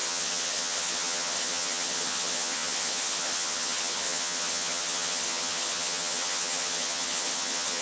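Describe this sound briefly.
Waterfall cascading down a rock face into a pool: a steady, even rush of falling water.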